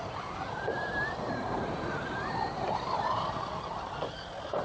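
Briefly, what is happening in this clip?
Electric RC cars driving on a dirt track, their motors' faint whine rising and falling in pitch with the throttle.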